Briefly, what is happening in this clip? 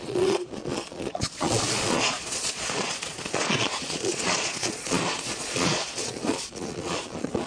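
Close-miked crunching and chewing of soft, powdery freezer frost: a dense run of crisp crackles and scrapes from mouthfuls of packed ice.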